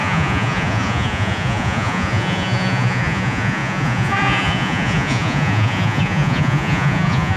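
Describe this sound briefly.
Steady low outdoor background rumble.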